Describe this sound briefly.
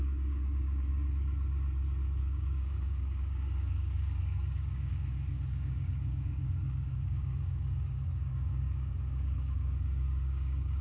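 Chevrolet Camaro SS V8 remote-started on a semi-cold start.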